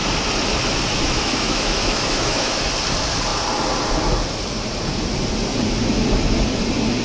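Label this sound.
car wash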